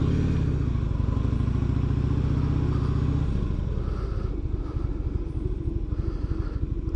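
Harley-Davidson Heritage Softail's air-cooled V-twin engine running while the bike is ridden, heard from the rider's seat. It holds a steady note for the first half, then eases off, turning quieter and choppier as the bike slows.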